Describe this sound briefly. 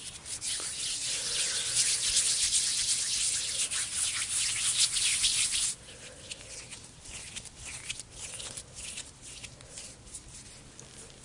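Hands rubbing close against the microphone in an ASMR face massage.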